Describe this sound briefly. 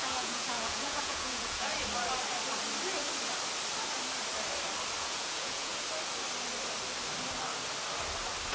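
Steady rush of water from the Cloud Forest dome's indoor waterfall and misting.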